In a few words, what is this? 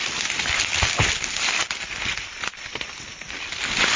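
rustling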